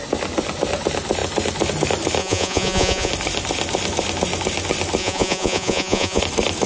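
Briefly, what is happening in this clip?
ABM CNC Quilter computerised quilting machine stitching leather seat hides: a few clicks as it starts.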